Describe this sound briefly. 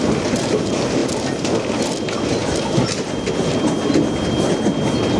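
Office building shaking in an earthquake: a steady rumble with constant rattling and clattering of desks, shelves and fittings. A faint steady high tone sounds alongside it.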